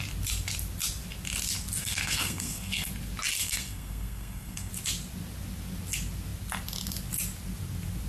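Plastic piping bag crinkling and crackling as a hand squeezes slime out of it: faint scattered crackles with a few sharp clicks.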